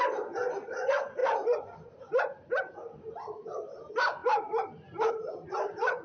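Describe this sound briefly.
Dogs barking without pause in shelter kennels, sharp barks overlapping one another.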